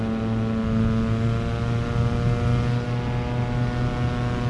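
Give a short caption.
Minari Stratos 400cc two-stroke twin-cylinder boxer paramotor engine driving its propeller in flight.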